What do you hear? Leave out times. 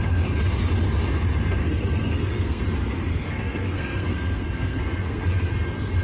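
Double-stack container well cars of a CN intermodal freight train rolling past, a loud steady rumble of steel wheels on the rails with a faint high whine.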